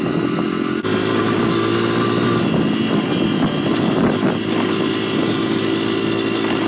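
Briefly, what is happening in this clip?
Dirt bike engine running under way, its pitch repeatedly rising as it accelerates and dropping at each shift.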